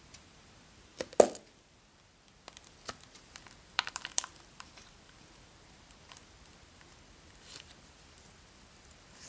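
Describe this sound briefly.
Foam-filled squishy stress balls squeezed by hand, with soft squelching and crackling as white foam is pushed out of them into a glass dish of liquid.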